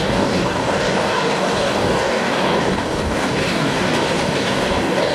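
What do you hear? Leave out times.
Freight train cars, mostly covered hoppers, rolling past at close range. Steel wheels run on the rail with a steady, loud rumble and an occasional click-clack over rail joints.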